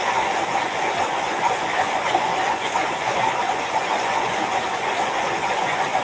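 Steady, even background hiss of room tone, with no distinct events.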